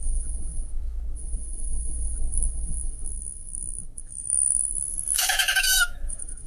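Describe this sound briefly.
Rufous hummingbird.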